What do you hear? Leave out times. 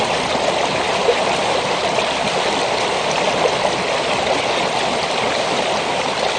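A shallow snowmelt stream running steadily over rocks during the thaw: a continuous, even rush of flowing water.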